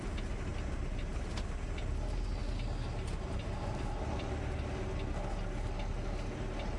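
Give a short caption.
Semi truck's diesel engine running steadily, its pitch holding level throughout.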